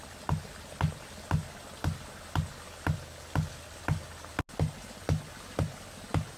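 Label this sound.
stake pounding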